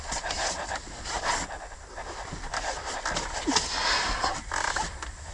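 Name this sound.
breathing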